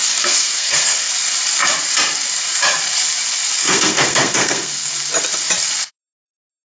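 Ginger-garlic paste, bay leaves and dried red chillies sizzling in butter and oil in a stainless steel sauté pan, frying off the raw taste of the garlic and ginger, while a metal slotted spatula scrapes and taps the pan as it stirs. The sound cuts out completely for about a second near the end, then resumes.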